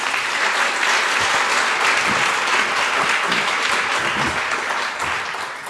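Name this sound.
applause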